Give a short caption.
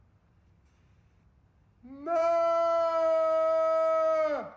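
A man's voice giving a long, held, keening cry in imitation of a haggis call.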